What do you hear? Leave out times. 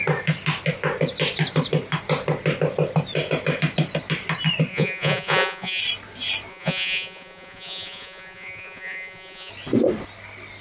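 Small hand-worked pieces of a miniature model being handled.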